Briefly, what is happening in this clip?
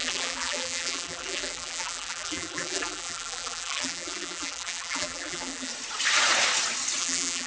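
Kitchen tap running into a sink while a bowl is rinsed and washed, with light knocks of the bowl.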